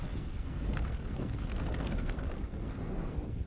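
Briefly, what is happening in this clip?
Wind buffeting the microphone of a camera on a downhill mountain bike descending a gravel trail at speed, with a steady rush of knobby tyres rolling over dirt and gravel and the bike chattering over small bumps.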